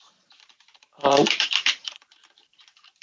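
Quick, faint keystrokes on a computer keyboard typing a line of code, in two short runs.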